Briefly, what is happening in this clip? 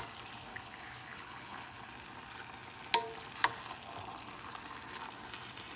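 Ground meat and pasta sizzling in a metal pan as a spoon stirs them. The spoon knocks against the pan about a dozen times at uneven intervals, and each knock gives a brief ringing tone.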